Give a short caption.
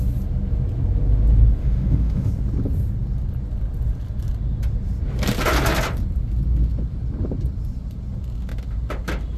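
Car interior: low engine and road rumble.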